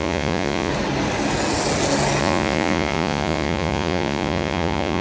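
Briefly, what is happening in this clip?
HO-scale model train coaches rolling past along the track: a steady rumble and hiss of the wheels on the rails.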